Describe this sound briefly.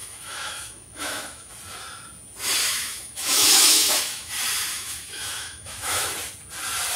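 A man breathing hard, recovering after a set of burpees.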